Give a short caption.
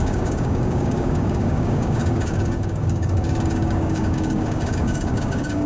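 Ikarus 256.50 coach's Rába D10 six-cylinder diesel engine running while the bus drives along, heard from inside the bus, with a steady rumble and road noise. A whining tone over it wavers slowly up and down in pitch.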